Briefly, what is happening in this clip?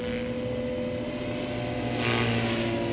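Electric 450-size RC helicopter (Walkera V450D01) in flight: a steady motor and rotor whine whose pitch wavers slightly as it manoeuvres.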